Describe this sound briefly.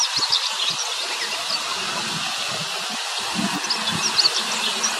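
Chestnut-eared bunting singing: several short bursts of quick, high notes over a steady outdoor hiss, with a low, wavering buzz coming and going.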